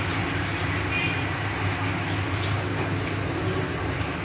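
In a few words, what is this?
sizzling food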